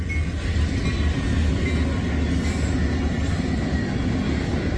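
Union Pacific EMD SD70M diesel locomotive passing close by at the head of a freight train. It makes a loud, deep, steady engine drone over the continuous noise of steel wheels on rail.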